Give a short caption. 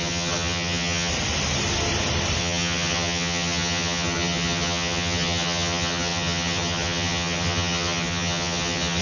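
Steady background noise: an even hiss with a low hum underneath and no distinct events.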